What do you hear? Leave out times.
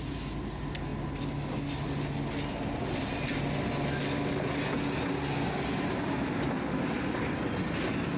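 Freight train's covered hopper cars rolling past close by: a steady rumble with wheels squealing and clacking over the rail joints, and scattered metallic clanks.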